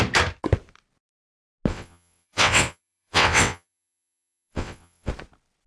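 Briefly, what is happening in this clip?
A run of sharp knocks and thuds at an uneven pace, some in quick groups of two or three, broken by a couple of short silent gaps.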